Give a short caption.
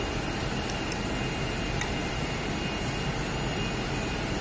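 Steady mechanical background noise, like a fan or running machinery, with a few short metallic clicks of steel pins and parts being fitted into a cycloidal reducer housing.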